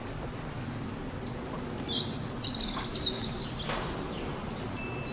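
A small bird chirping in quick, high-pitched trilled phrases for a couple of seconds mid-way, with a sharp click among them, over a steady hiss of outdoor background noise.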